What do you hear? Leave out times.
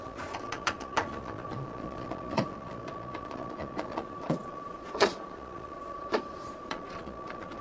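Hand screwdriver undoing the screws along an incubator's lid: scattered small clicks and ticks of the driver and screws against the plastic front panel, a few louder than the rest. A faint steady high tone runs under them.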